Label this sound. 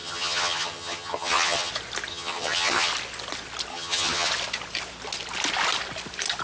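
garden hoe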